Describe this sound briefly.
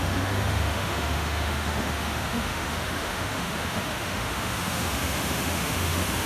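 Water rushing steadily down a waterfall partly iced over in winter.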